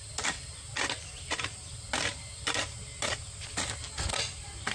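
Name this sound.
hoe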